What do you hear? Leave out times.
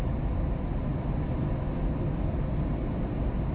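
Airbus A320 jet engines and airflow heard from inside the passenger cabin: a steady, even drone with faint steady hums above it.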